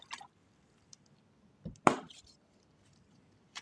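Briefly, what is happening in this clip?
Clear plastic food container and glass mug handled with gloved hands: scattered light clicks and taps, a few knocks.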